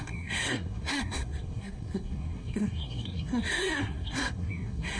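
A woman sobbing: a run of short gasping breaths broken by brief whimpering cries that fall in pitch.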